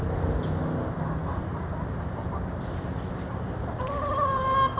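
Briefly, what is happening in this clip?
Backyard hens calling as they forage.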